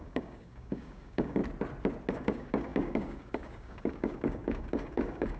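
Chalk writing on a blackboard: a couple of scattered taps, then a quick run of short chalk taps, about four a second, as an equation is written out.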